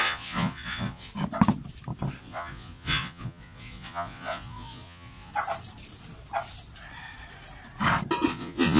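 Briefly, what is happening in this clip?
Handling noise from a small electric water pump: irregular clicks, knocks and rubbing as the metal pump body and its capacitor are turned over and handled.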